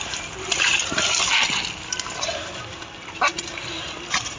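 Wet cast net being handled by hand, with scattered short rustles and a few sharp knocks as a fish is picked out of the mesh; the loudest come about one and a half seconds in and twice more near the end.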